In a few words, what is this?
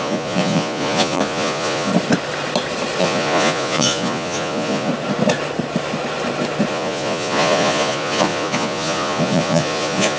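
tyre valve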